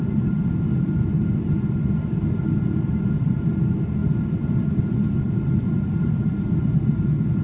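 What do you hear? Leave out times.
Jet airliner cabin noise in the climb after takeoff: the steady rumbling roar of the engines and airflow over the wing, with a thin steady whine above it.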